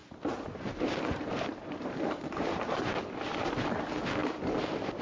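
Plastic food packets crinkling and rustling as they are handled and packed, in an irregular run of small crackles and taps.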